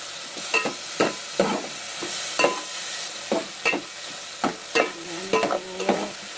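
Onion, garlic and tomato sautéing in a metal pot with a steady sizzle, while a metal spoon stirs and scrapes the pot, clinking against its side about once or twice a second.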